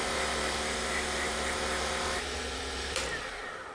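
Wood lathe motor running with cotton buffing wheels spinning, a steady hum, while a CA-finished pen blank is held against the wheel. A click comes about three seconds in, and the hum then fades out as the lathe winds down.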